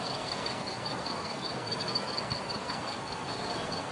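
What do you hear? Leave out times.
Evening outdoor ambience over a grassy field: a steady high-pitched chirping in rapid pulses that come in repeated clusters, with scattered short bird chirps, over a steady background rush.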